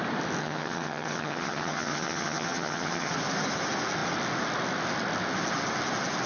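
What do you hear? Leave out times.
River rapids rushing: a steady, even water noise with no change in level.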